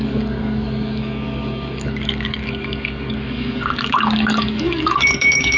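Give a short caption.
Soy milk poured from a carton into a glass.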